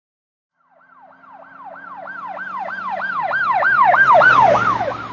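An emergency vehicle siren on a fast yelp, about three rising-and-falling sweeps a second, over a low engine rumble. It starts about a second in, grows louder as the vehicle approaches, then fades with its pitch dropping as it passes.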